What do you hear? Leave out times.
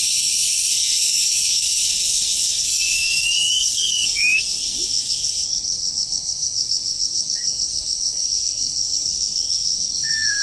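White-rumped shama singing short, varied whistled phrases that sweep up and down.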